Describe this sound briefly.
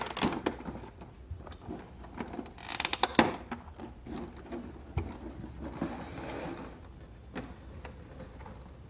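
Thin clear plastic blister packaging crinkling and crackling as mini football helmets are pried out of their moulded pockets, in irregular bursts with quieter pauses between, with small clicks and clacks of the plastic helmets.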